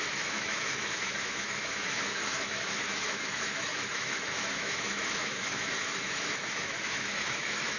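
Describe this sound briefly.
Wooden slat mill running steadily under a running dog, its slats and rollers making a continuous rolling clatter.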